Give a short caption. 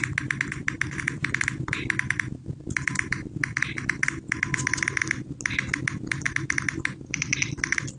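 Keyboard typing.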